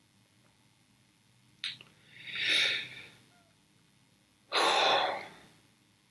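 A man breathing close to the microphone: a click, then a drawn breath, then a stronger exhaled sigh that starts suddenly and fades, with near silence before them.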